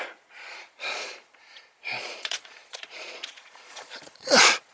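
A climber breathing hard from the exertion of scrambling up steep rock: loud breaths about once a second, ending in a loud voiced exhale that falls in pitch near the end.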